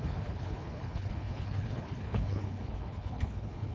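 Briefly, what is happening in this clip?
Moving passenger train heard from inside the coach beside an open window.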